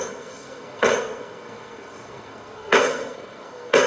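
Loaded 100 kg barbell striking the steel frame of a seal-row bench at the top of each rep: sharp metallic clanks with a short ring. Four strikes: at the start, about a second in, then two more about three and four seconds in, after a longer pause.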